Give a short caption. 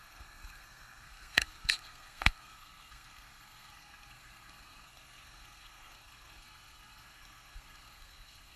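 Twin Yamaha 150 outboard motors idling.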